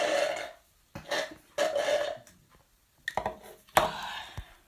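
Liquid being sucked up through a drinking straw in three slurping pulls, followed near the end by two short, sharp throaty sounds.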